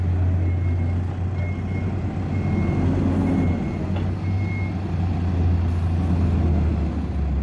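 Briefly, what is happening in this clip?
Hidromek HMK 102S backhoe loader's diesel engine working as the machine moves and pushes fill dirt.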